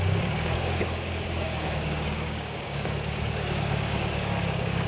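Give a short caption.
Engine of a 4x4 SUV climbing a steep rock ledge.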